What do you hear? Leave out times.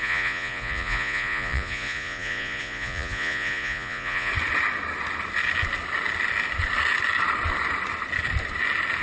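Longboard wheels rolling fast on rough asphalt, heard close from the rider's board.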